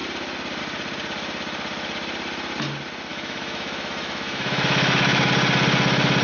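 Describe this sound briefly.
Small gasoline engine of a Norwood LumberMate portable bandsaw sawmill running steadily.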